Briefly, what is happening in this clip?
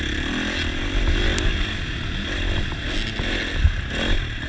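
Dirt bike engine heard from on board, running hard and revving up and down as it rides over a motocross track, with rattling and knocks from the bike over the bumps and wind rushing on the microphone.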